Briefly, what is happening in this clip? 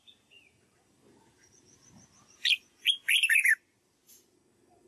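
Red-whiskered bulbul singing.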